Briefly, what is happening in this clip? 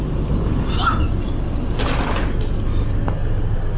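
A LiAZ-4292.60 city bus's diesel engine runs steadily with a low rumble.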